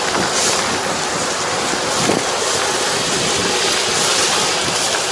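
Kubota ER470 four-row combine harvester running steadily, engine and threshing machinery making an even, continuous noise, with a couple of brief knocks.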